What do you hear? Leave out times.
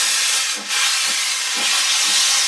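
Steam locomotive starting away with a train, its cylinder drain cocks open: a loud steady hiss of steam over regular exhaust beats.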